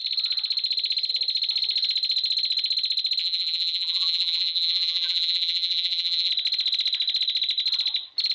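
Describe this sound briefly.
Female prinia (prenjak) giving its loud, high, buzzing trill (the 'ngetir' call).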